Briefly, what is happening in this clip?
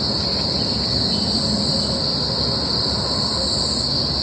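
Steady chorus of insects, a continuous high shrill in two pitch bands.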